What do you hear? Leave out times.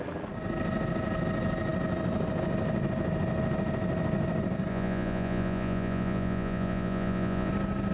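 Helicopter flying overhead.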